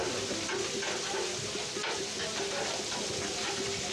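Hilsa fish pieces and eggplant slices sizzling in oil on a large flat iron griddle, a steady crackling hiss.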